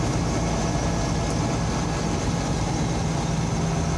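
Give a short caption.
MAZ-203 city bus driving, heard from inside the cabin: a steady low engine and drivetrain drone with road noise.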